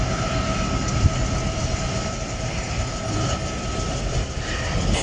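Class 66 diesel-electric locomotive's two-stroke EMD V12 engine running at a distance as it slowly approaches: a steady low rumble with a faint steady whine. Wind buffets the microphone near the end.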